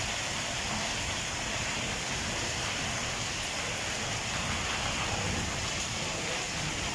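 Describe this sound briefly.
Steady rain falling, an even hiss that does not let up.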